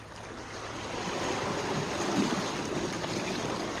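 Seawater surging and churning between granite jetty boulders as a wave washes in, building up about a second in and staying loud.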